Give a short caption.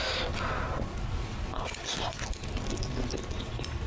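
Close-miked eating: a person biting into and chewing pan-fried salted-egg-yolk pork zongzi (sticky-rice dumplings with a crisp crust), a continuous run of many short crisp clicks and crunches, over a low steady hum.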